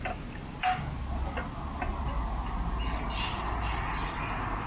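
Footsteps ticking on the metal deck of a rainforest canopy walkway, about two a second, with one sharp click about half a second in. Behind them rises the even hiss of forest insects.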